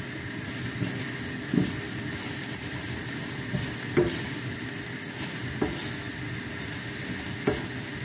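Ground beef sizzling steadily in a stainless steel frying pan as it is stirred with a wooden spatula. The spatula knocks against the pan about every two seconds, loudest a little before the middle.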